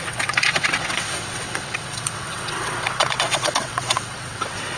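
Clusters of light clicks and rattles, at the start and again about three seconds in, from a hand working the clock spring's yellow airbag wire connectors behind a steering wheel.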